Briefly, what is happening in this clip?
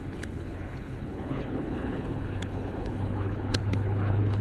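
A motor vehicle passing.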